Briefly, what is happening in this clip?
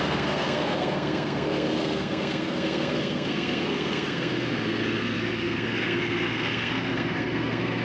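CV90 tracked infantry fighting vehicle driving past: its diesel engine running with a steady low hum and the running gear of its tracks.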